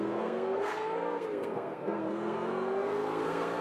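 Audi R8's V8 breathing through a loud titanium Armytrix aftermarket exhaust under acceleration, heard from inside the cabin with the windows down. The revs climb, drop with an upshift about one and a half seconds in, then climb again to another shift near the end.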